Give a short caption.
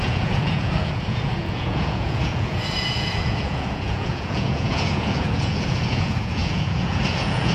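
Double-stack intermodal well cars of a Norfolk Southern freight rolling past with a steady low rumble of steel wheels on rail.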